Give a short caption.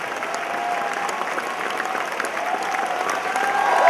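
A theatre audience applauding at a curtain call, steady clapping with scattered shouts and whoops from the crowd.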